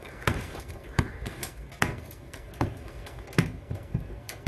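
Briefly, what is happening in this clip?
Hands slapping and patting a ball of bakarkhani dough flat on a wooden table.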